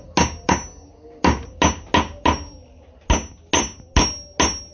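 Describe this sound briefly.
Hammer forging a small cast metal bar on a steel anvil.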